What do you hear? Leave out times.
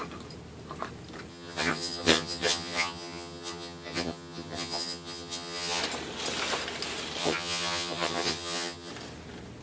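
German shepherd chewing raw bacon strips, with runs of sharp, wet smacking clicks from its jaws.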